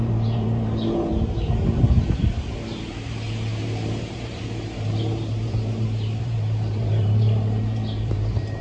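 Cessna 402C's twin turbocharged six-cylinder piston engines and propellers droning steadily as the plane climbs out overhead, with a few low thumps about two seconds in.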